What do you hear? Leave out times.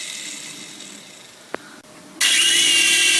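Toy remote-control helicopter's small electric motors spinning the rotor blades with a high whine.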